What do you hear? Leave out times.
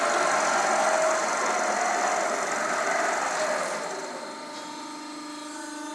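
Hydraulic ironworker with a CNC punching unit running, its hydraulic unit giving a steady hum.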